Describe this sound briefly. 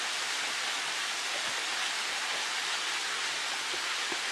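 Small waterfall splashing down a rock ledge into a shallow pool: a steady rushing hiss.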